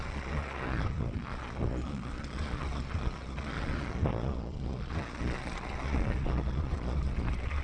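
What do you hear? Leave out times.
Downhill mountain bike ridden at speed on a loose dry dirt trail: wind rushes over the microphone while the knobby tyres skid and crunch over dirt and stones, with short knocks as the bike clatters over bumps.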